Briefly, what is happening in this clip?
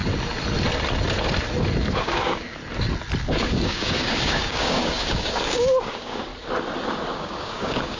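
Downhill mountain bike ridden fast down a leaf-covered dirt trail: tyres rumbling over dirt and dry leaves, and the bike rattling and knocking over bumps, with wind rushing on the microphone.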